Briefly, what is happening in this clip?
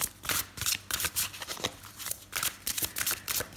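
A thick deck of oracle cards being shuffled by hand in an overhand shuffle.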